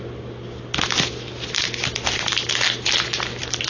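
A small sealed white blind-bag packet crinkling in the hands as it is twisted and tugged at its tear notch, a rapid irregular crackle starting about a second in; the packet is hard to tear open.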